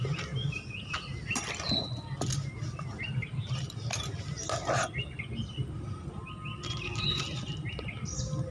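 Dry sal leaves rustling and crackling as they are handled, and a steel spoon clicking against a steel bowl as a sticky mixture is scooped out, a few sharp clicks in all. Faint bird chirps come and go in the background.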